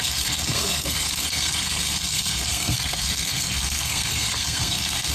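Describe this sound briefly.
Steady sizzling and crackling of hot fat in the pan where the steak was just seared.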